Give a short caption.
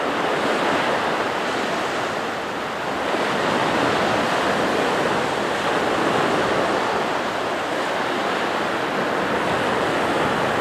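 Surf breaking on a sandy beach.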